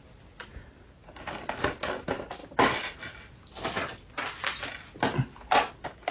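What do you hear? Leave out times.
Rustling and several sharp clicks from a SteelBook disc case and its packaging being handled and put away.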